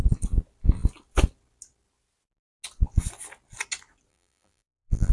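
Close-miked mouth sounds of eating a boiled egg soaked in Cajun butter sauce: wet smacking and slurping in three short bursts, with silent gaps between.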